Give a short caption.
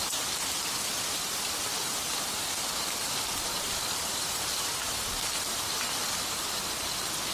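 Steady outdoor ambience: an even hiss with scattered light ticks.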